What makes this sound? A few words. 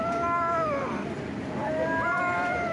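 cat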